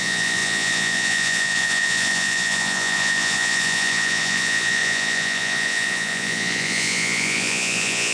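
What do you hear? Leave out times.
F-16 Fighting Falcon's turbofan jet engine running as the fighter taxis: a loud, steady high whine over a broad rush of exhaust.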